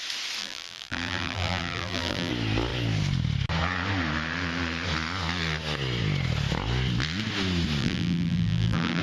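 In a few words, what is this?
dirt bike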